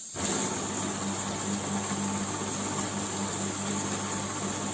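An ampoule filling and sealing machine starts running about a third of a second in. Its drive gives a steady mechanical hum over the hiss of the gas-oxygen sealing burners, as empty ampoule tubes are fed through the flames on a test run.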